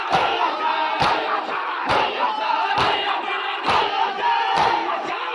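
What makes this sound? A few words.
chest-beating crowd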